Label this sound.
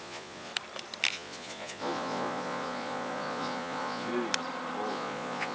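buzz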